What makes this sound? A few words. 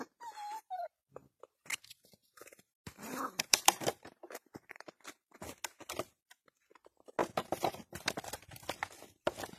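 puppies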